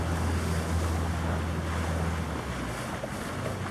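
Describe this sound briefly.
Pontoon boat's outboard motor running with a steady low hum, mixed with wind on the microphone and water washing past the hull.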